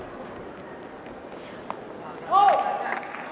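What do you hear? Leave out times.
Badminton rally: sharp knocks of rackets striking the shuttlecock, spaced irregularly over the hall's low background noise.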